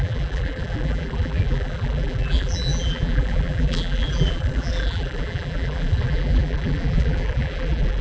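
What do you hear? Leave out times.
Steady low rumble of an electric unicycle ride along a paved park path: wind buffeting the microphone and the wheel rolling.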